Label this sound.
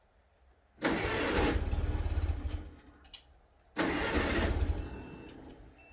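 tractor starter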